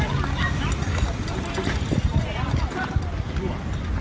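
Two dogs eating side by side from a hand-held metal bowl: quick clicks and crunches of mouths and teeth against the bowl and the food, a little denser about halfway through.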